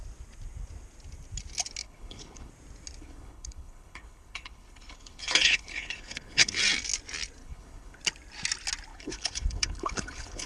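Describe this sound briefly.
Shallow muddy water sloshing and splashing, with a metal chain clinking, as a steel beaver trap and its chain and drowner cable are set in the water.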